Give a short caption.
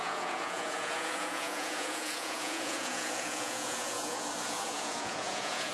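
A field of Outlaw Super Late Model stock cars racing on a paved oval: a loud, steady, layered drone of many V8 engines with pitches rising and falling as cars pass.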